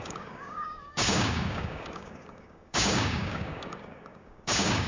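Three loud gunshots about one and three-quarter seconds apart, each followed by a long echoing tail that fades away.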